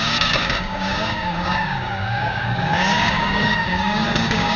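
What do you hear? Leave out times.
Cars drifting, with engines revving up and down again and again under continuous, wavering tyre squeal.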